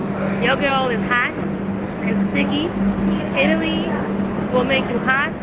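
Short snatches of a woman's voice with sliding pitch, over a steady low hum.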